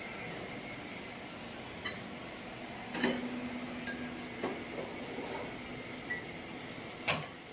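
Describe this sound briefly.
Metal parts clinking and clanking in a workshop.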